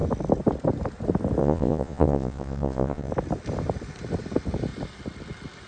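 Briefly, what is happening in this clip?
Wind buffeting the microphone, with road rumble and rattle from a Catrike 700 recumbent trike rolling along.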